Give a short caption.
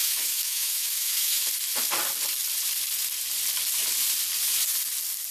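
Thin slices of raw pork sizzling loudly and steadily in hot oil in a nonstick frying pan, freshly added and being stirred and spread with wooden chopsticks, with a few light clicks of the chopsticks against the pan early on.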